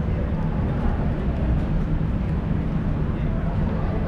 neoscenes: south entrance lecture hall
6 May, 10:31